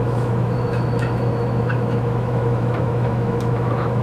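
Steady low hum with a few faint light clicks and taps as a small metal milling-machine saddle and table are handled and set down on the bench.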